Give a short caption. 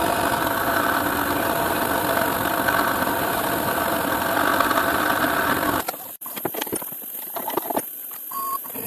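CNC milling machine spindle running while a twist drill cuts holes in a metal plate, a steady machining noise.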